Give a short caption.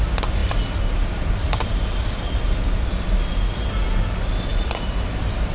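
Sharp clicks of a computer mouse and keyboard at irregular intervals, about twenty in all, over a low steady hum.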